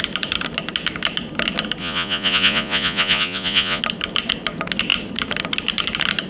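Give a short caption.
Continuous typing on a Bear 65% Ergo gasket-mount mechanical keyboard with lubed Alpaca V2 linear switches on an FR-4 plate, no plate or case foam, and double-shot ABS keycaps. A dense, steady stream of key clacks with a few louder strikes.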